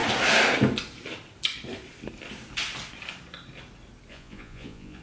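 Crunchy chewing of raw cucumber, loudest in the first second, followed by a few faint clicks and softer chewing.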